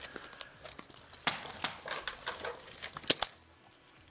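Airsoft gunfire: an irregular scatter of sharp snaps and clicks, the loudest about one and a half seconds in and again a little after three seconds, with rustling of gear between them.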